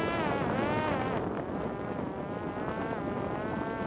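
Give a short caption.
Parrot Disco fixed-wing drone's electric pusher motor and propeller buzzing in flight.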